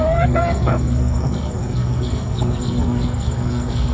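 Outdoor insect chorus of crickets, a steady high-pitched drone, with faint short chirps repeating over it and a low steady hum underneath.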